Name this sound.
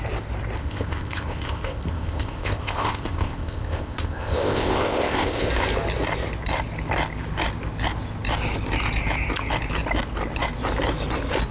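noodle slurping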